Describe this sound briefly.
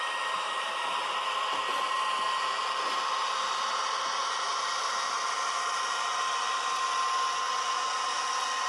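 H0 model trains running on the layout: a steady whir of small electric locomotive motors and wheels rolling on the rails, with a thin steady whine.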